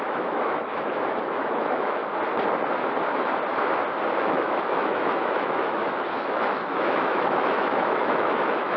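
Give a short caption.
Steady wind buffeting the microphone of a bicycle-mounted camera on a fast road descent, with a faint steady tone underneath.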